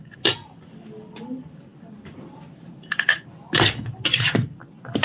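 Steel spoon clinking and scraping against a steel plate while mixing a sprouted-gram salad: a handful of sharp, irregular clinks, most of them in the second half, with one longer scrape about four seconds in.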